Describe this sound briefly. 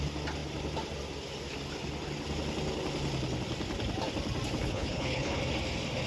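Diesel engine of heavy construction machinery running steadily with a low hum.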